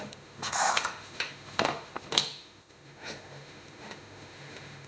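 A metal spoon scraping and knocking against a metal muffin tin as chocolate cake mixture is spooned into paper cases: a few sharp clinks and scrapes in the first two and a half seconds, then only a low steady hum.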